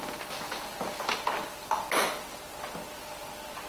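A few sharp knocks of a table tennis ball, the loudest about two seconds in, each with a short echo in the hall, then near quiet.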